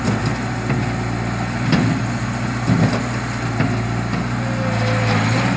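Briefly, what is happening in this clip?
Small wheel loader's engine running steadily as the machine drives and works its bucket, its note shifting a few times.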